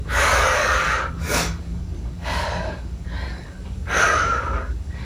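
A woman breathing hard with exertion during a strength-training set: several breaths in and out, about one a second, some longer and some short.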